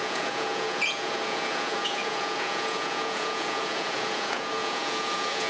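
Steady jet-engine rush and whine from an airliner taxiing at low power, with a few held whining tones under the noise and a brief high chirp about half a second in.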